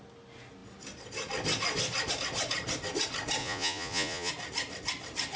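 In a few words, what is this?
hacksaw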